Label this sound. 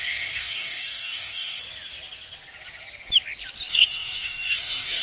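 bird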